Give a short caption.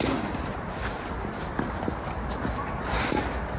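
Tennis rally.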